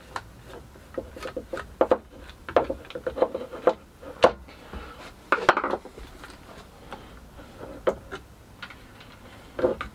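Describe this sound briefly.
Small clicks and knocks of hand work.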